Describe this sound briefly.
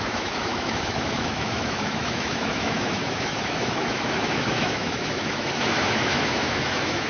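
Steady rain falling on a garden and tiled yard, an even hiss.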